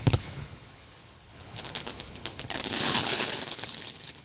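Aerial firework shells bursting with two sharp booms at the start. A dense crackling follows, swelling to a peak about three seconds in and then fading: crackling stars going off after the bursts.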